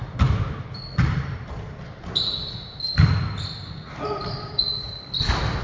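Indoor pickup basketball on a hardwood gym floor: several irregular thuds of the ball and feet on the floor, with short high sneaker squeaks around the middle.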